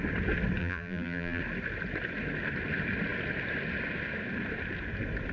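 Water sloshing and splashing around a kayak as it is rolled back upright, over a steady hiss, with a couple of short sharp splashes near the start.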